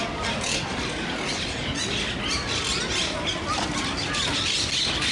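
Birds chirping and squawking in quick, overlapping calls, busiest a little before the end.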